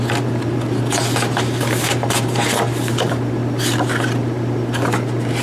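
Paper rustling and crinkling in several short bursts as hands pull and handle paper tags and ephemera from a tuck pocket of a handmade junk journal, over a steady low hum.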